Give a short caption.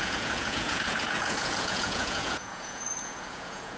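Street traffic.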